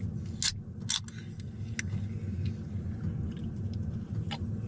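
Diesel heater running on low, a steady low hum. Two sharp clicks about half a second apart come near the start, with fainter ticks later.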